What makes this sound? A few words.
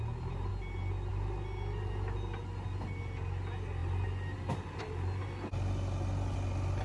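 diesel engine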